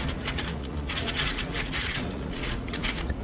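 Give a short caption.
A 3x3 speedcube being turned fast in a speedsolve.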